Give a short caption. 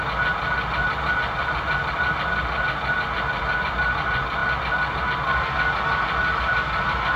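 Model diesel locomotive's sound system playing a diesel engine idling steadily through its small speaker, with a steady high whine running through it.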